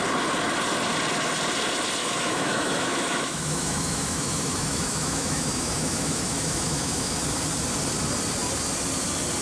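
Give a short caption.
Jet engines running on an airport apron: a loud, steady, even rush.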